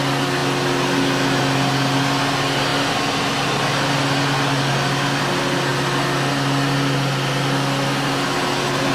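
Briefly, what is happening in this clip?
Vintage Hoover Caddy upright vacuum cleaner running steadily on carpet: a constant low motor hum over the rush of air, the hum dipping slightly now and then.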